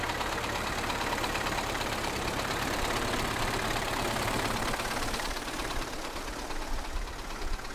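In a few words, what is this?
tractor engine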